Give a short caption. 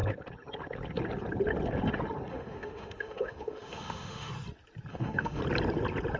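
Scuba diver breathing underwater through an open-circuit regulator.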